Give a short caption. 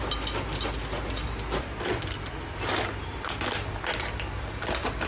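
Wooden pestle pounding basil into pesto in a clay mortar.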